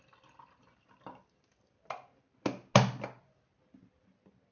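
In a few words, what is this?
pouring water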